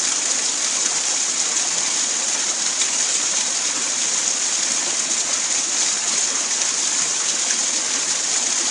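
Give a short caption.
The Schwarzwasser river's water flowing over rocks: a steady, even rushing hiss with little low rumble.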